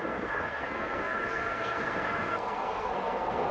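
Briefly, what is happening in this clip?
Freight trains hauled by electric locomotives passing, in short clips cut together.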